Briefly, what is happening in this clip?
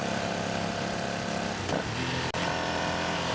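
Ducati S2R 1000's air-cooled L-twin through Termignoni carbon-fibre slip-on exhausts, running steadily at road speed under wind rush, heard from a camera on the moving bike.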